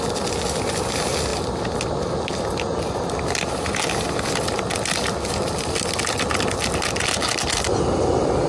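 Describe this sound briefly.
Portable gas canister stove burning under an aluminium kettle with a steady hiss.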